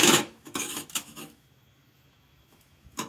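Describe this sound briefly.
A welded steel jig handled and slid on a steel workbench: irregular bursts of metal scraping and clinking.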